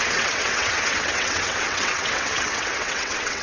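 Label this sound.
applause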